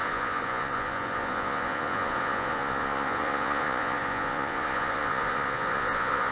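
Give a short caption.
Yuki SM 125 motorcycle's single-cylinder engine through an aftermarket Motomachos exhaust end can, pulling away and revving up through the gears.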